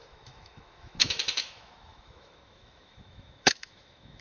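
Airsoft guns firing: a quick burst of about seven shots about a second in, then two single shots near the end.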